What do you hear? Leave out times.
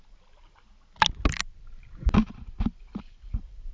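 A low rumble.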